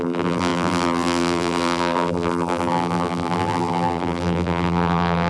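Several stock-car engines running at race speed around a paved oval, their pitch shifting up and down as the cars pass through the turn.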